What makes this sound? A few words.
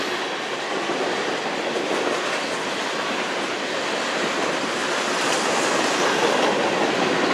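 freight train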